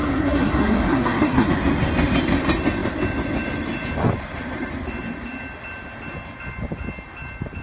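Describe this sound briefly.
Freight train of autorack cars rolling past, wheels clattering over the rails.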